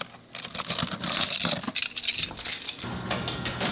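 A bunch of keys jangling and clinking as they are picked up out of a bowl. About three seconds in, an electric garage door opener starts with a steady low hum as the door rises.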